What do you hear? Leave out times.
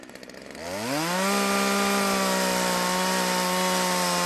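Two-stroke gas chainsaw idling quietly.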